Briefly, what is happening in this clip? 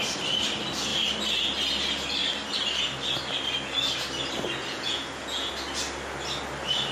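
A roomful of budgerigars chirping and chattering without pause, many calls overlapping, over a steady low hum.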